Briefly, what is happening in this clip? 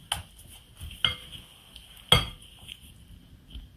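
A fork and spatula clinking and scraping against a glass mixing bowl while mashing and stirring banana batter.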